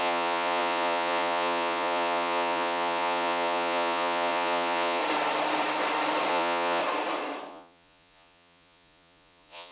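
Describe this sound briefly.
Demoka Minimoka electric burr coffee grinder grinding coffee beans into a portafilter for an espresso shot.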